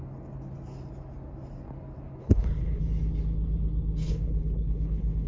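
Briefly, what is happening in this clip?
Low, steady rumble of a vehicle heard from inside its cabin.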